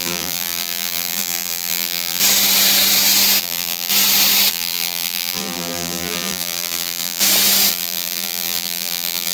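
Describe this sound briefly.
Carpet extraction wand spraying and vacuuming soiled carpet: a steady rushing hiss of suction and spray over a constant low hum.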